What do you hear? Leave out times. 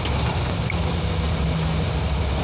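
Steady low rumble of a moving bus heard from inside the cabin: engine and road noise.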